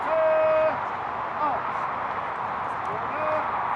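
A man shouting a drawn-out military drill command: one long held call about half a second in, then a shorter call about three seconds in, as a line of reenactors brings their muskets to the shoulder.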